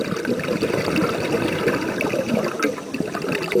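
A scuba diver's exhaled breath bubbling out of the regulator underwater: a long gurgling rush of bubbles, with one louder burst near the end.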